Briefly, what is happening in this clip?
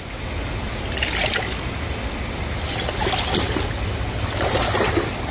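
Water trickling and running from a small rain-fed waterfall, over a steady low rumble.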